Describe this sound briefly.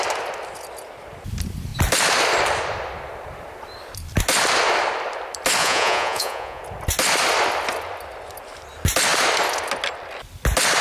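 Glock 10 mm long-slide pistol fitted with a .40 cal Lone Wolf aftermarket barrel, fired slowly.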